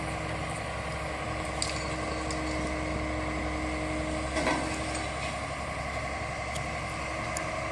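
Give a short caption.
Excavator diesel engines running steadily, with a hydraulic whine now and then and occasional metallic knocks.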